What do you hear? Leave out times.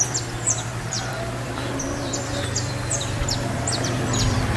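Small birds chirping.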